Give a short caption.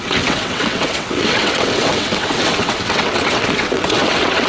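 Snowshoes with small crampons crunching step by step on icy, packed snow as two people walk, getting louder as they approach, with a towed sled sliding over the snow.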